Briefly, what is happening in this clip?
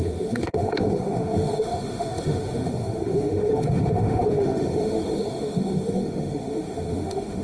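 Underwater scuba breathing.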